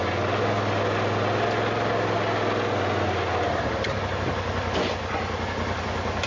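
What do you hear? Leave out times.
Polaris RZR Turbo S side-by-side's turbocharged twin-cylinder engine running at low idle while the machine creeps slowly, a steady low hum heard from the driver's seat.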